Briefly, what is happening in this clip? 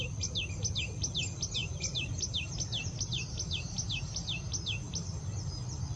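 A tailorbird singing.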